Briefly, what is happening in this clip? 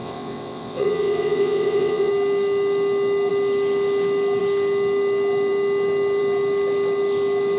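Electrosurgical generator's activation tone.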